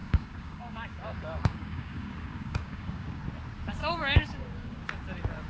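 A volleyball being struck by players' hands and forearms during a rally: five sharp slaps at roughly one-second intervals.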